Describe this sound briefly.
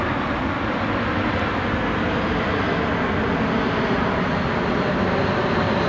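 Jet engines of landing airliners passing low overhead one after the other. The first, an Airbus A320, moves away with its engine tones dropping in pitch.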